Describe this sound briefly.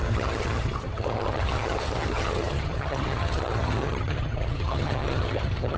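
Small lake waves lapping and splashing against a stone quay wall, with gusty wind rumbling on the microphone.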